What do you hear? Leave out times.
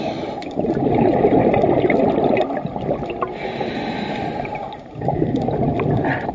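Scuba diver breathing through a regulator underwater.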